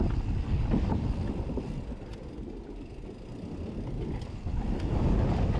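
Mountain bike running down a bike-park trail: wind buffeting the microphone over tyre noise, with scattered rattling knocks from the bike on rough ground. It eases off in the middle and gets louder again about four and a half seconds in.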